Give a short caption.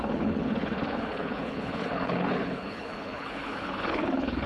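AH-64 Apache attack helicopter flying a display overhead, its rotor and engine sound swelling and fading as it banks and turns.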